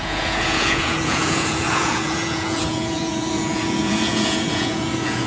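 Shop vacuum running steadily, sucking loose debris out of the open engine valley where the intake manifold sits. It cuts in abruptly and stops suddenly near the end.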